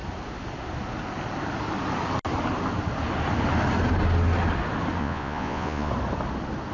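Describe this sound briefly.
Cars passing on the road alongside over a steady rush of road noise.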